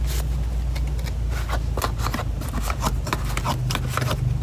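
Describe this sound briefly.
Yu-Gi-Oh trading cards being handled and laid down one by one on a surface.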